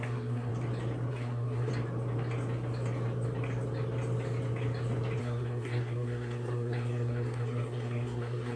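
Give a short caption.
Gustav Becker regulator wall clock's 8-day movement ticking steadily, with a steady low hum underneath.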